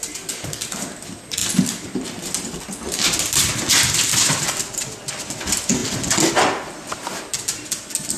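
A dachshund tussling with a helium balloon on a wooden floor: irregular scrabbling of claws and the balloon rubbing and bumping, with a few short dog whimpers.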